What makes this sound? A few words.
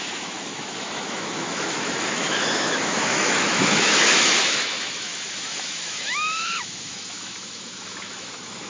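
ocean waves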